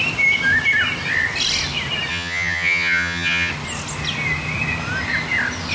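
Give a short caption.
Small songbirds chirping and twittering, many short, quick calls overlapping without pause.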